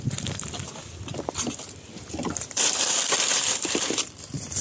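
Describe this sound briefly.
Dry twigs and brush being snapped, broken and rustled by hand, with footsteps on stony ground, in a string of sharp cracks and rustles.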